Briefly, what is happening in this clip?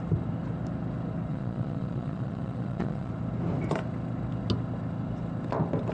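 Long-handled hand swaging tool crimping a sleeve onto a wire-rope halyard: about six short, sharp metal clicks and clacks from the tool, over a steady engine hum in the background.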